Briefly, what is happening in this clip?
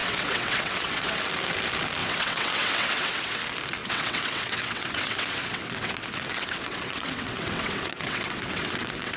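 Steady rain falling, an even hiss.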